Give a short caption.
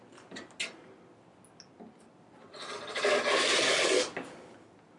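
Rotary cutter rolling through sweatshirt fleece against a ruler on a cutting mat: two cutting strokes.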